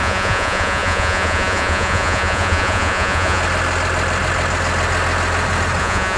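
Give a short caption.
Six-cylinder 411 cubic-inch diesel engine of a 2010 Case IH Maxxum 125 tractor idling steadily.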